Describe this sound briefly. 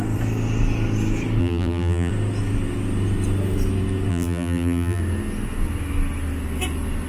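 Cabin noise of a passenger van being driven: a steady low engine and road drone with tyre noise, heard from inside.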